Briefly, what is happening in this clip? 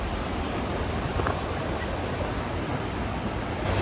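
Steady rush of a fast river running over a stony bed.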